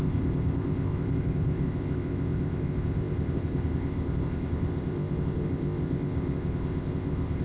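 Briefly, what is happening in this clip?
Boeing 737-800 cabin noise from a window seat: steady engine and airflow noise from the CFM56-7B turbofans, mostly low and even, heard while the airliner descends toward landing.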